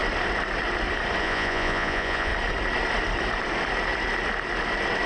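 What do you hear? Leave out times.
A motor running at a constant speed, with a steady high whine over a continuous rushing noise.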